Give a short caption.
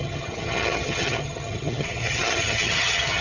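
Oxy-fuel cutting torch hissing as its flame cuts through a steel truck chassis rail, swelling louder several times.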